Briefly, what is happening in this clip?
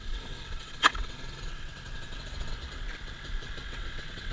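Dirt bike engine running steadily at a distance, a faint even whine, with wind rumbling on the microphone and a few light clicks.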